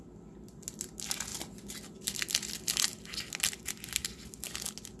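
Small clear plastic baggies of diamond-painting drills crinkling as fingers squeeze and turn them close to the microphone, in irregular crackles that pick up about a second in.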